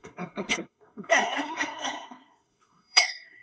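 People laughing, first in short bursts and then in a fuller outburst. Near the end there is a sharp clink that leaves a brief ringing note.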